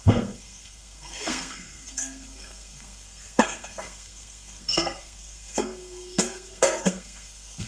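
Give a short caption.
Scattered clatters and knocks of a metal cooking pot and kitchen utensils.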